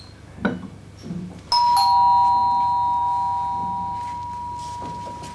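Two-note doorbell chime sounding once, a higher note and then a lower one, each ringing on and slowly fading over several seconds. A light knock comes about a second before it.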